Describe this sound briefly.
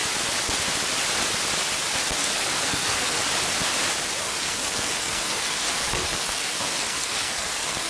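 Mountain bike riding fast down a leaf-covered forest trail: a loud, steady rushing hiss of wind on the microphone mixed with tyre and trail noise.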